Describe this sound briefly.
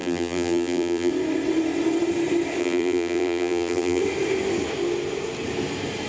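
Meitetsu electric train accelerating away from the platform, its traction motors whining steadily higher in pitch. After a cut, a quieter train runs over the rails with scattered clicks of wheels on rail joints.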